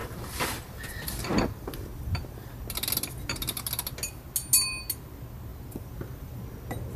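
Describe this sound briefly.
Metal parts of a Barient sheet winch and its Winchmate self-tailing ring clicking and clinking as they are fitted together and turned by hand.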